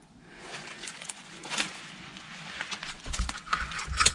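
Footsteps crunching over debris, with rustling and scattered clicks and cracks; dull thuds from the steps join in about three seconds in.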